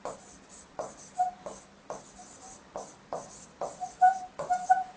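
Marker writing on a board: short strokes about twice a second, with brief squeaks of the tip on the surface in the second half.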